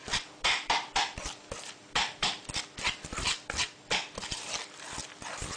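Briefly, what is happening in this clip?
Wire whisk clattering against a ceramic mixing bowl in quick, irregular strokes, stirring ground roasted peanuts into a thick butter, sugar and egg-yolk batter.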